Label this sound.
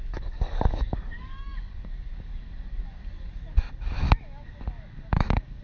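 dirt bike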